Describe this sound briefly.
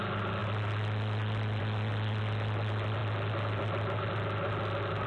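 Suzuki GSX750F's inline-four motorcycle engine running on the move.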